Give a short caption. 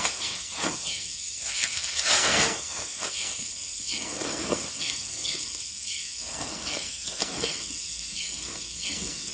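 Camouflage fabric backpack being opened and rummaged through by hand.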